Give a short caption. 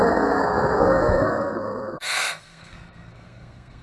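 Model rocket launch on an A8-3 black-powder motor.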